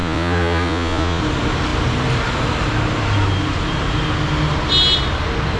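Steady street traffic rumble on a city street, with a brief high-pitched beep about four and a half seconds in.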